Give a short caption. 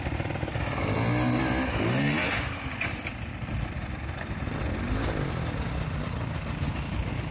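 Enduro dirt bike engines revving hard under load on a steep rocky climb.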